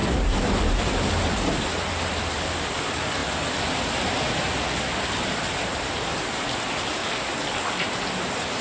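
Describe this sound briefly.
Heavy rain pouring steadily, with rolling thunder.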